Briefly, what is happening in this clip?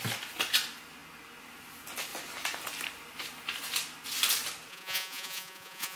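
Sticker sheets and paper cards being handled and sorted on a desk: irregular rustles, flicks and light taps.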